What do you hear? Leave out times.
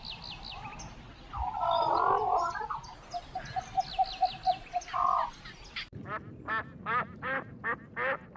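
Waterfowl calling in quack-like calls.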